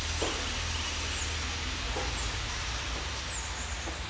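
Steady low rumble of wind buffeting the microphone outdoors, with a few faint, short, high falling chirps.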